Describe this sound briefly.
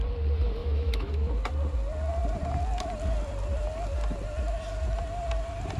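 Electric mountain bike ridden over a rough trail: wind buffeting the microphone.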